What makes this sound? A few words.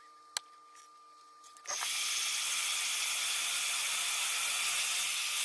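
compressed air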